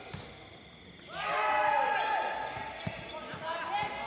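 A basketball game on a hard court: the ball bounces a few times, and a loud burst of rising-and-falling squeaks and calls from the players comes between about one and a half and two and a half seconds in.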